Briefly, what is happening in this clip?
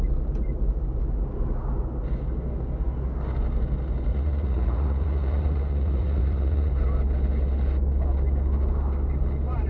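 Car driving, heard from inside the cabin: a steady low rumble of engine and tyres on the road.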